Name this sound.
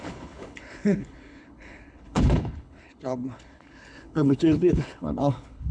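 thunk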